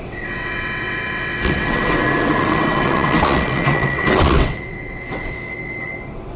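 Stockholm metro train's sliding doors closing, with two sharp thuds about three and a half and four and a half seconds in, over a steady high electrical tone from the train.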